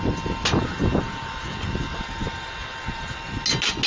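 Steel pieces (a square tube and a shovel's D-handle grip) being handled and set down on a steel welding table, clanking: a few scattered knocks, then a quick run of sharper knocks near the end.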